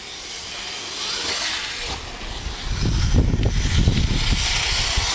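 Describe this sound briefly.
Radio-controlled off-road truck running laps on a dirt track.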